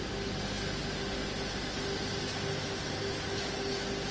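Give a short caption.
Pass-through monorail shot blasting machine and its plant running: a loud, steady machine drone with a constant mid-pitched tone and a low hum that swells and fades, with a couple of faint clanks.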